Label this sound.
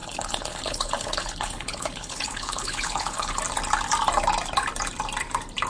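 mixing bowl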